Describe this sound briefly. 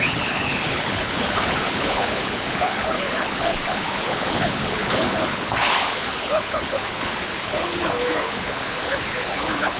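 Water of a log flume ride rushing and splashing in a steady wash.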